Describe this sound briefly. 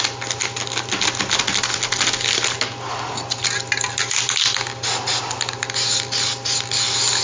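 Aluminium foil being crumpled and pressed down on wet paint, a dense irregular crackling.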